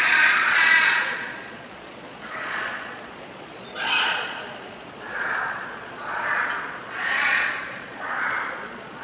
Montreal: Biodome - Biodome
equipment used: Nagra Ares MII
Monkeys & parrots inside the Biodome
QC, Canada, 24 June 2008, 14:18